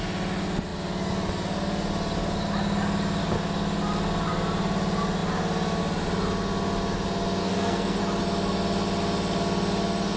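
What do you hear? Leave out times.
Keihan 1000 series electric train's underfloor air compressor running with a steady low hum while the train stands still.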